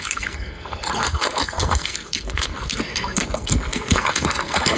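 Children's rubber rain boots stomping and splashing in a shallow muddy puddle, an irregular string of splashes and sloshes one after another.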